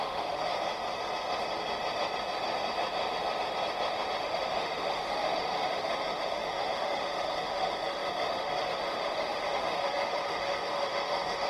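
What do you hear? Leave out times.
HO-scale model train running on the layout track: a steady electric-motor whir and light rail clatter.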